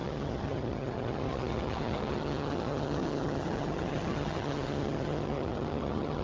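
Ocean surf breaking and washing over the boulders of a rock breakwater, with wind buffeting the microphone. The surge swells for a couple of seconds around the middle as a wave crashes up against the rocks in a burst of spray.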